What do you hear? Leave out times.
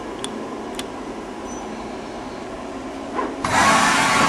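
YCM Supermax vertical machining center running a demo program: a steady machine hum with a few light clicks.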